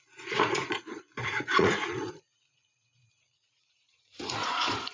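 Metal ladle scraping and knocking against a metal kadhai while ghee is stirred into cooked mutton, in three short bursts.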